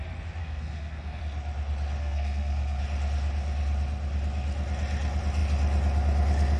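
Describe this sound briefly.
EMD G26C diesel locomotive's two-stroke engine working as it pulls a loaded freight train away from a station.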